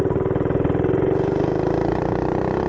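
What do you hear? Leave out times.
Go-kart's small engine running hard and continuously.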